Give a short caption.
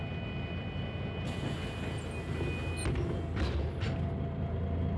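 Mercedes-Benz O345 Conecto city bus heard from inside the cabin while driving: a steady diesel engine drone with cabin rattle.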